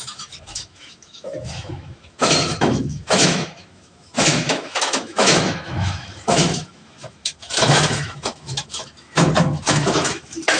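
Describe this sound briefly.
Scrap metal being unloaded from the back of a van: irregular clanks and crashes as pieces of metal are pulled out and dropped, each with a short ring.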